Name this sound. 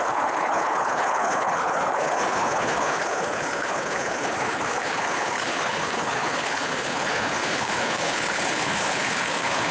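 traffic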